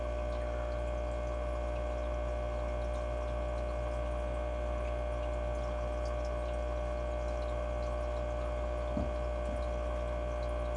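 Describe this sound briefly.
Aquarium filter running.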